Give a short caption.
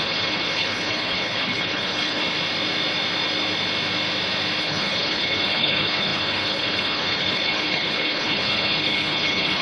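Small three-phase electric motor running steadily: an even hum with a high whine over it.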